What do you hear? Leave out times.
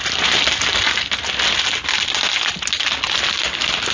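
Clear plastic bag around a dress preservation box crinkling and crackling as the box is handled and turned, in quick irregular crackles.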